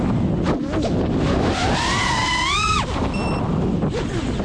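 5-inch FPV quadcopter's brushless motors whining, the pitch climbing for about two seconds as the throttle is pushed up, then cutting off abruptly about three seconds in as the throttle is chopped. Heavy wind buffeting on the onboard camera's microphone runs underneath throughout.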